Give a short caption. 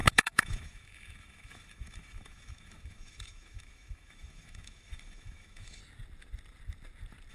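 Mountain bike riding over a snowy, bumpy trail: a steady low rumble of tyres, jolts and wind on the microphone.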